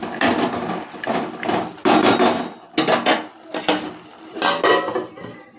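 Wooden spatula stirring a bottle gourd curry in a metal pan, scraping and knocking against the pan in several separate strokes. Near the end a metal lid is set down on the pan.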